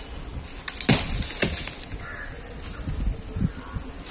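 A few sharp knocks close together about half a second in, the middle one much the loudest, over a steady high drone of insects.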